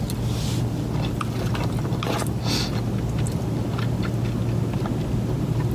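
Close-miked chewing of a mouthful of burrito-bowl rice and fillings, with small clicks and scrapes of a fork against the fibre bowl. Under it runs a steady low hum from the car.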